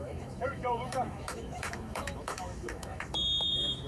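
Referee's whistle blown once near the end, one steady shrill tone of under a second, signalling that the penalty kick may be taken. Before it come a scatter of sharp hand claps and a few voices.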